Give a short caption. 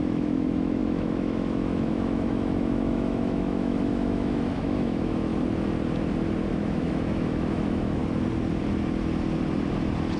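Yamaha WR250R's single-cylinder engine running under way.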